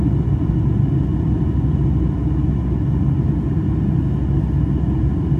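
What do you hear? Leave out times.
Steady low cabin rumble inside a Boeing 757-200 airliner in flight: engine and airflow noise heard through the cabin, even and unchanging, with a faint steady whine above it.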